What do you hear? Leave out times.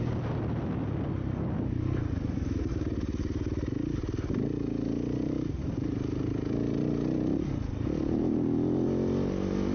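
Dirt bike engine being ridden hard off-road, its revs rising and falling again and again as the rider works the throttle.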